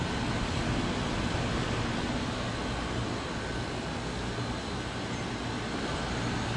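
Window-type air conditioner running with its cover off: the fan motor spinning the blower and condenser fan, a steady rush of air over a low hum. It is on a test run on a newly fitted universal control board.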